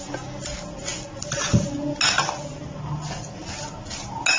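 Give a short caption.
A spoon stirring a thick mashed-potato and vegetable mixture in a glass bowl: a soft scraping broken by a few sharp clinks of the spoon against the glass that ring briefly.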